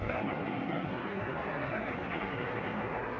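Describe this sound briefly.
Strong wind buffeting the microphone: a loud, steady rush with no clear tone.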